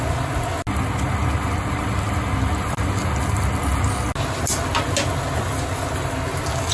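Pot of water heating over a gas stove burner with a block of instant ramen noodles in it: a steady low rumble. Two sharp clicks a little past halfway.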